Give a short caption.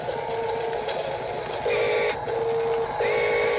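Huina RC dump truck raising its tipper bed: a steady electric whir with a high tone that comes and goes.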